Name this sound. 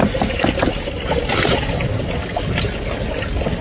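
knocking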